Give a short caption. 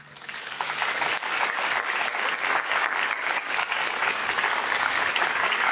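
The last faint tail of an orchestra's final chord.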